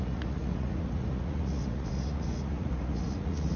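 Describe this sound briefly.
Inside an Opel car's cabin while driving on a snow-covered road: the engine and tyres make a steady low rumble.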